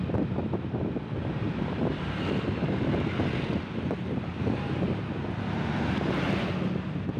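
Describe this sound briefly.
Wind rushing over the microphone of a moving motorcycle, with the engine and road noise running steadily beneath it.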